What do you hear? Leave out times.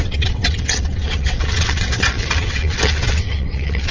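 A man biting into and chewing a loaded Maxwell Street Polish sausage in a bun, close to the microphone, with soft wet mouth noises, a few sharp clicks and the rustle of the foil-and-paper wrapper, over a steady low hum in the car cabin.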